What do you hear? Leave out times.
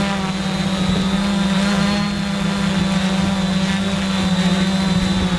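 Quadcopter drone's propellers and motors whining steadily as it descends to hover just above the ground, the pitch wavering slightly.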